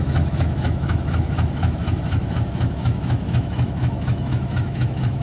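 Diesel locomotive engine working under power as a passenger train pulls out, a steady low drone with a fast, even beat of about five pulses a second.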